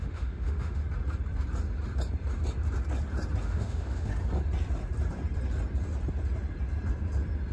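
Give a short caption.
Freight train of loaded gondola wagons rolling past: a steady, loud low rumble of wheels on rail with scattered clicks from the wheelsets.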